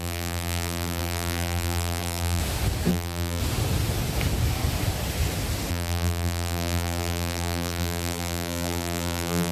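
Steady rushing noise with a heavy low rumble, even throughout and with no distinct events.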